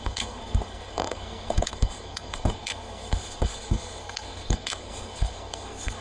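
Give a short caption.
Computer mouse clicking: irregular single clicks and quick double clicks throughout, over a faint steady electrical hum.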